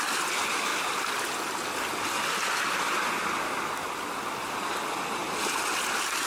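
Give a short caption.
Small sea waves washing onto a pebble beach.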